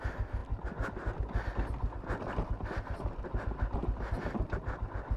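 A motorcycle engine running at low revs with a steady low chug as the bike rolls along a dirt trail, with wind buffeting the microphone.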